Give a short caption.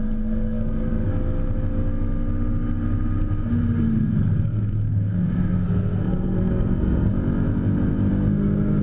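BMW M3 E30 race car's engine under hard acceleration, heard from inside the cabin.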